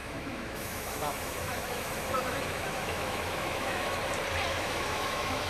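Volvo B11R double-decker bus's 11-litre straight-six diesel running close by with a steady low rumble. An even hiss joins it about half a second in.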